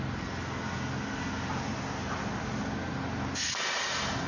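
A steady low hum, then about three and a half seconds in a pneumatic nail gun fires once into a wooden frame corner: a sharp crack followed by a short hiss of released air that fades away.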